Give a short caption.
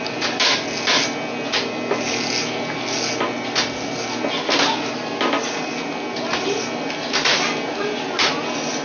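Corded electric hair clipper with a number two guard buzzing steadily as it is run over a toddler's scalp. Many short, sharp clicks and knocks sound over the buzz.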